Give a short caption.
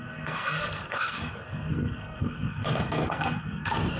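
Chopped shallots and garlic going into a hot wok of olive oil.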